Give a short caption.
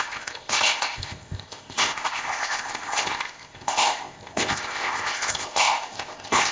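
Dry dog kibble rattling and clinking against stainless steel dog bowls in many irregular small clicks, with an Alaskan malamute eating the kibble from the bowl and off a wooden floor.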